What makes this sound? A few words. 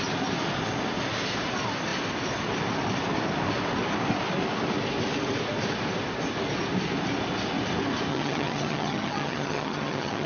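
steam train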